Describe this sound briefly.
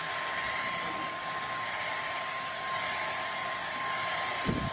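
Dyson V6 Absolute cordless stick vacuum's motor starting up and running with a steady high whine over the rush of suction.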